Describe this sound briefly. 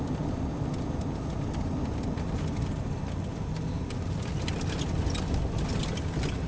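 A car driving along a road, heard from inside the cabin: a steady engine hum with tyre and road rumble, the engine note shifting in pitch now and then.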